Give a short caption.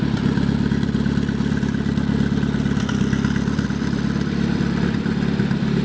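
Turbocharged tractor diesel engine idling steadily.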